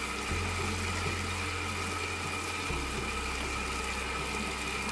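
Electric table-top wet grinder running steadily, its stone rollers grinding soaked idli rice and flattened rice into a coarse, semolina-like batter. A steady motor hum with a constant high whine.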